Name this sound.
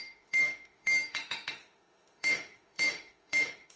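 hammer on anvil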